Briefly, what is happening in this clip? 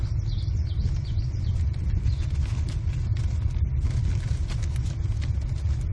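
A steady low rumble, with American kestrel nestlings scrabbling and flapping on the wood-chip floor of the nest box: many sharp scratches and taps. A few faint high-pitched calls come through from time to time.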